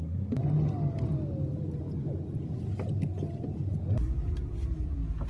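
A car driving slowly through a parking garage, heard from inside the cabin: a steady low engine and road rumble, with a couple of brief wavering squeals.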